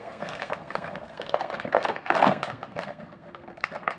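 Cardboard packaging being torn and pulled open, with the stiff plastic blister pack crinkling and crackling, in a quick irregular run of rustles and scrapes.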